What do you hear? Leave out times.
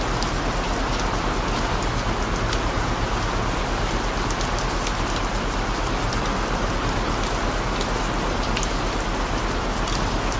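Steady, soft rain: an even hiss sprinkled with many light drop ticks.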